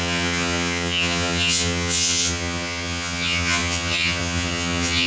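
Budgerigars chirping in short scattered calls, about five over a few seconds, over a steady low hum.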